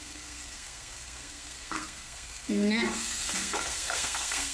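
Onion-tomato masala sizzling gently in a nonstick kadai. About three seconds in, a wooden spatula starts stirring through it, mixing in freshly added chilli powder and turmeric, and the sizzle grows louder with repeated scraping strokes.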